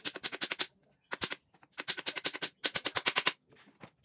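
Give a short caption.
Hammer driving nails into thin wooden battens: four runs of rapid, closely spaced blows, with scattered single knocks between them.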